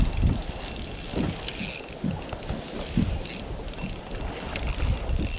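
Fishing reel being cranked, with irregular gusts of wind on the microphone, loudest at the start and near the end.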